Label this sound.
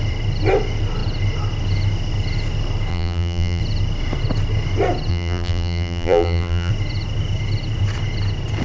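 crickets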